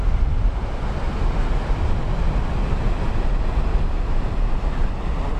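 Ocean surf breaking and washing up the beach, a steady rushing noise with wind rumbling on the microphone.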